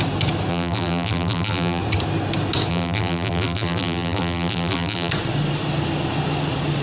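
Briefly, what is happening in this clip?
Rapid light clicks in quick runs, like typing, over a steady low hum.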